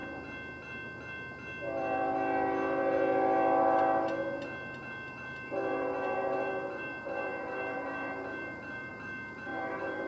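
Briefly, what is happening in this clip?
Air horn of a CN freight locomotive blowing a series of blasts for a grade crossing, each a steady multi-note chord. The blasts vary in length.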